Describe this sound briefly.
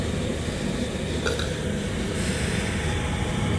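Steady low mechanical drone of a tugboat's machinery running.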